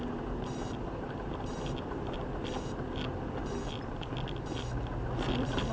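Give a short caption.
Toyota 4x4 driving on a dirt road, heard from inside the cab: a steady engine drone and road rumble.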